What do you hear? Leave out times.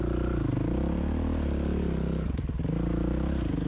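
Kawasaki KX450 dirt bike's four-stroke single-cylinder engine under way, its revs rising and falling again and again as it is ridden.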